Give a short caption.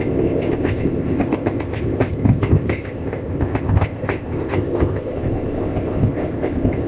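Express train coaches running at speed, heard from an open coach doorway: a steady rumble of wheels on rails with clickety-clack over the rail joints.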